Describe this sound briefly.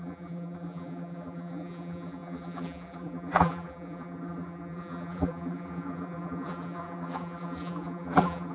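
Spoon knocking and scraping against a plastic tub and mixing bowl as butter is scooped into the flour: about eight scattered clicks and knocks over a steady low hum.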